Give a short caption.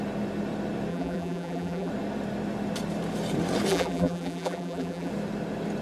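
Steady hum of an idling vehicle engine, with a low, even drone.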